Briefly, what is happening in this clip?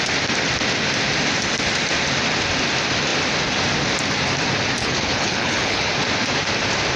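Heavy rain falling steadily on a wet paved street and puddles: an even hiss with scattered ticks of single drops.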